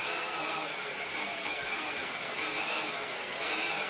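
Handheld rotary tool (Dremel) spinning a wire wheel against a steel motorcycle frame, scrubbing off rust and paint: a steady high whine that wavers slightly in pitch over a dense scratching hiss. The cheap tool has run for an hour, is quite hot and is near the end of its life, by its owner's account.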